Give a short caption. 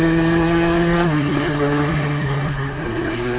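Suzuki GSX-S1000 GT's inline-four engine through a Yoshimura R77S slip-on exhaust, pulling and easing off on a winding climb. Its pitch rises and falls.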